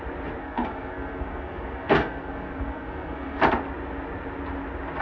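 Wood being knocked during floor demolition, four sharp knocks about a second and a half apart, over the steady hum of a window fan.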